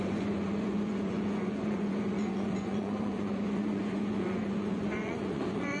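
Inside a Transjakarta city bus on the move: a steady rumble of the drivetrain and road with a constant low hum. Near the end come two brief wavering high-pitched squeals.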